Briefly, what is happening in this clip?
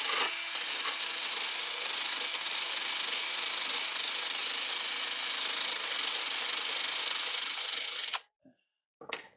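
Cordless drill running steadily with a small attachment pressed against the dryer's sheet metal, scrubbing off old excess sealer.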